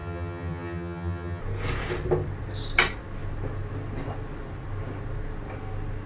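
Kitchen handling sounds from a wok and utensils over a steady low hum: a brief rustle about two seconds in, then a single sharp clink about three seconds in.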